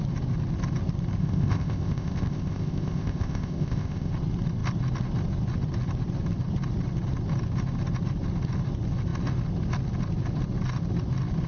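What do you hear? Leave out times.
Steady cabin noise of a Boeing 777-300ER in climb: the drone of its GE90-115B engines at climb power and the rush of air over the fuselage, heard from a window seat over the wing. A deep, even rumble that does not change.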